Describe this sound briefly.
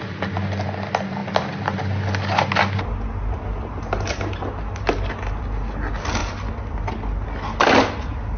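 Cardboard collector box being handled: scattered light taps and clicks as it is turned over and held.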